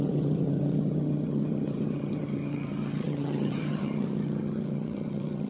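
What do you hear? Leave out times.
Motorcycles riding past on the road.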